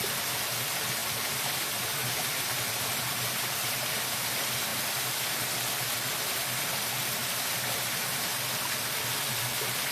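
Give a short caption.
Steady rush of a mountain stream, an even wash of water noise that holds the same level throughout.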